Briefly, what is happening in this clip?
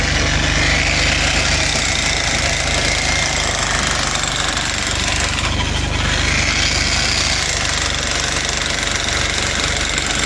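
A motor-driven stone-cutting rig cutting into rock, with a loud, continuous grinding whine that wavers up and down in pitch over a steady engine drone.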